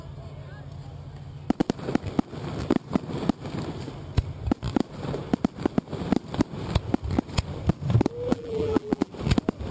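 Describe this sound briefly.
Professional fireworks display heard close up.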